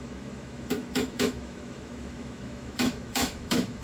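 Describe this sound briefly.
Hammer tapping small tacks into a wooden box.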